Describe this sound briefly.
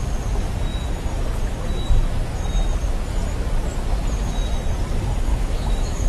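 Gently flowing creek water with birds chirping.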